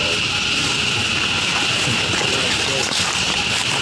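A steady, high-pitched drone of insects, with rustling and crackling clicks of twigs and leaves growing louder in the second half, as a young macaque climbs about on a thin branch.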